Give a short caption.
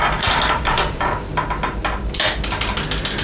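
Clicks and clatters from a homemade electric scooter's metal frame and fittings as it is handled and tipped up onto one end.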